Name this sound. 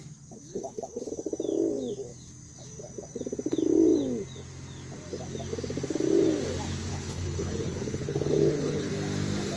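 pigeon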